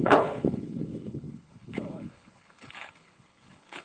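Indistinct talking between people, with one louder call about a third of a second in, then fading to a few brief sounds.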